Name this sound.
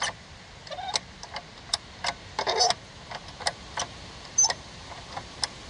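farm jack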